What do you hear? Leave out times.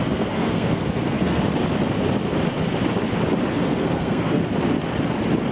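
Steady engine rumble of a tour boat under way, mixed with wind noise on the microphone.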